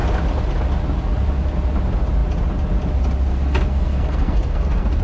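Tracked digger's diesel engine running steadily as the machine tracks along, heard from inside its cab, with a single knock near the middle. It is tracking at slow speed because its high-speed tracking has failed.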